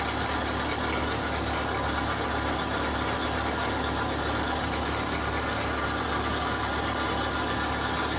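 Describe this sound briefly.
Belt-driven thresher threshing canola, running at a steady pace: an even engine hum with the whirr of the threshing drum and belt drive.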